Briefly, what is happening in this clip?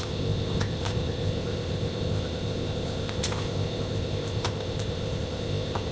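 Light, irregular clicks and ticks of a 14 mm open-ended wrench working the plastic powder tube loose on a powder coating spray gun, over a steady fan hum with a constant tone.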